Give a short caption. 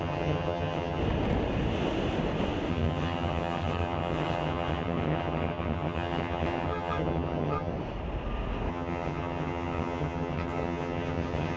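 Steady wind rushing over an action camera's microphone on a moving road bicycle.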